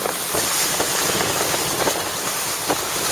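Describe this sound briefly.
Wind rushing across the microphone, with water splashing and slapping against a motorboat's hull as it runs through choppy sea. The rush is steady, broken by frequent small splashes.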